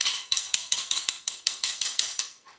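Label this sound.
spoon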